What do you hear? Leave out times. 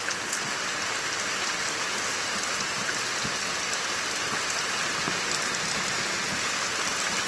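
Torrential rain pouring steadily, a dense hiss of drops hitting the ground and surfaces.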